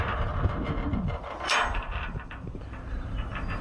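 Steel livestock chute gate being worked by hand: faint metal rattling and one sharp metallic clank a little under two seconds in.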